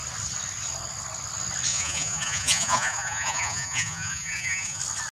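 Steady high insect drone. About halfway through there is a click and a few short high squeaks from young long-tailed macaques scuffling. The sound then cuts out completely for a moment near the end.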